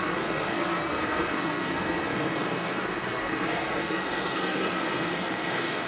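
Fryer ET-21 CNC toolroom lathe running, a steady machine whine from its spindle and drives over a hiss.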